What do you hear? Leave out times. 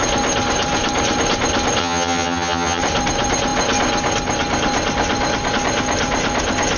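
Manek N-2 wire nail making machine running at speed: a rapid, even mechanical clatter of its repeated strokes, with a steady tone underneath.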